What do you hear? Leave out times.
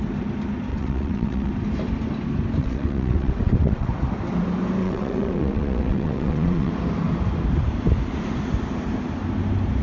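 JCB backhoe loader's diesel engine running steadily while its hydraulic arm digs soil and swings the loaded bucket over a dump truck.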